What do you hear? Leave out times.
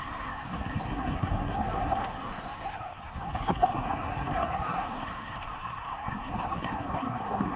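Underwater sound of scuba breathing.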